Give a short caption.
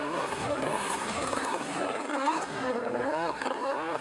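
A rear-wheel-drive car doing donuts.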